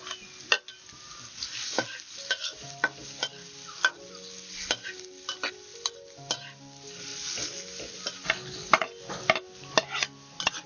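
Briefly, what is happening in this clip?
Food sizzling in a hot pan while being stirred, with a utensil clacking against the pan many times at an irregular pace.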